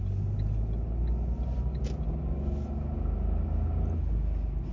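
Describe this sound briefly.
Car cabin noise while driving.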